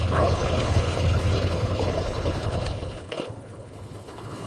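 Motorcycle engine running at a steady idle, its low hum dropping away a little over three seconds in.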